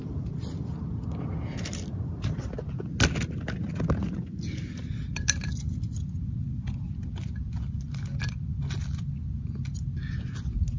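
Small dry sticks clicking and scraping as they are laid by hand onto a freshly lit tinder bundle, with a handful of sharp clicks spread through. A steady low rumble runs underneath.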